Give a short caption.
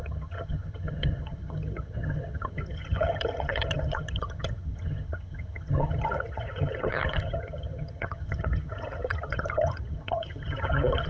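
Lake water heard through a submerged camera: muffled gurgling and bubbling over a steady low rumble, with scattered small clicks.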